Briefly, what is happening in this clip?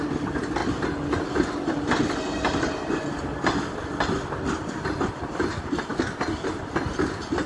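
An EP2K electric locomotive and its double-deck passenger coaches rolling past, the wheels clattering and clanking over the rail joints.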